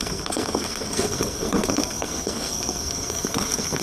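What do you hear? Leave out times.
A steady high-pitched insect drone, with scattered sharp clicks and knocks throughout.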